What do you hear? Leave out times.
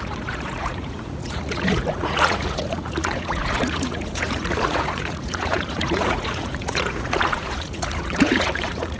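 Kayak paddle strokes.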